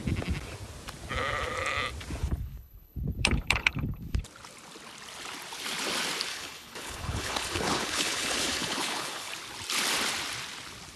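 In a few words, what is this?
sheep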